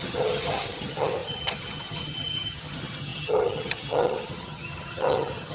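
A dog barking in short barks that come in pairs, three pairs in all. A thin high tone sounds for about a second in between.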